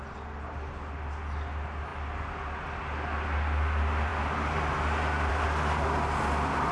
Rijeka, Neverin
world listening day
Rijeka, Croatia, July 2010